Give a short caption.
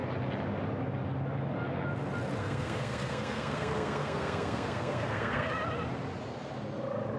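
Several race trucks' turbo-diesel engines running at speed around a circuit, the engine note rising and falling.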